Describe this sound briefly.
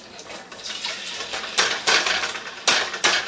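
Wet boiled potato wedges going into hot canola oil.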